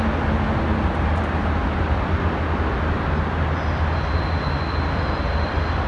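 Metrolink train led by an F125 diesel locomotive approaching from a distance: a steady low rumble under constant noise. A faint thin high tone comes in about halfway through.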